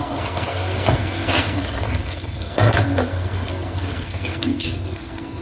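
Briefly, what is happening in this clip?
Beans and liquid sloshing in a metal cooking pot of spinach as they are stirred in, with five sharp knocks of metal against the pot.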